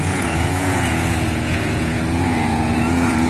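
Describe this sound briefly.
A two-stroke brush cutter with nylon trimmer line runs hard while cutting grass.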